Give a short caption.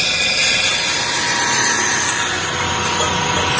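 Steady workshop machinery noise.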